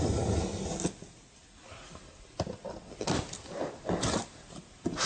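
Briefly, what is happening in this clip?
Packing tape on a cardboard box being slit and pulled open.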